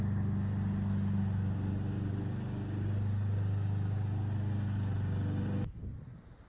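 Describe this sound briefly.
Lawn mower engine running steadily under load.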